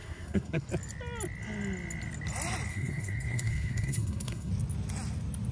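Small electric motor of a toy RC boat whining under throttle, with a few quick falling pitch glides at first, then a steady high whine for about three seconds. A low rumble runs underneath.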